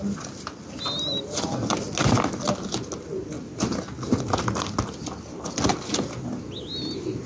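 Doves moving about on a straw-floored cage bottom: scattered rustling of straw and a few wing flutters, the loudest about two seconds in. There are two brief high chirps, one about a second in and one near the end.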